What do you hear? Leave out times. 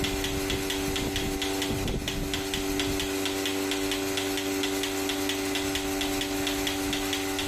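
Portable milking machine running with its teat cups on a cow's teats while milk flows. The vacuum pump motor hums steadily over a regular fast ticking of the pulsator.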